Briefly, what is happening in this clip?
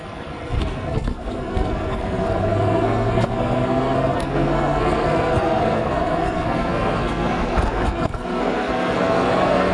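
Ford Mustang Shelby GT500's supercharged V8 exhaust on the road, picked up by a microphone in the trunk. The engine note rises and falls in pitch with the throttle.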